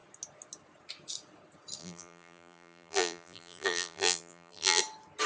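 Whole spices ticking lightly in hot oil, then a steel slotted spoon stirring in a stainless-steel pot: a run of loud scrapes and clinks of metal on metal, one ringing briefly.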